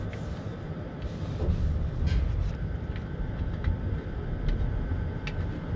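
Steady low rumble with a faint steady hum underneath, and a few light metallic clicks as a compressor's Rota-Lock fitting nut is backed off by hand.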